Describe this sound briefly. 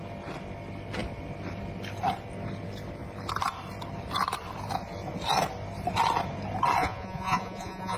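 Freezer frost being crunched between the teeth.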